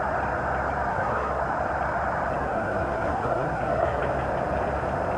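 A steady, even rushing noise with a low rumble underneath, and a single sharp click about three and a half seconds in.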